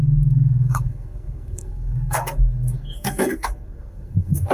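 A few sharp clicks and a short clatter of light handling, over a low hum that comes and goes.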